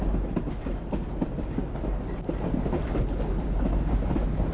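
Heritage railway carriage running along the track, heard from aboard: a steady heavy rumble with irregular clicks and knocks from the wheels and couplings.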